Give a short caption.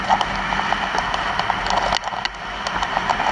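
Skis hissing and scraping over hard-packed groomed snow while skiing downhill, a continuous rough noise full of quick scratchy crackles that drops out briefly a few times.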